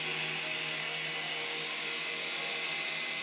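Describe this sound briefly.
Small remote-control toy helicopter in flight.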